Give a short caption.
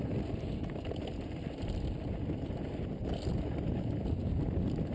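Mountain bike riding fast over a dirt singletrack, heard through a helmet camera's microphone: heavy, steady wind rumble on the mic mixed with tyre noise and rattling from the trail.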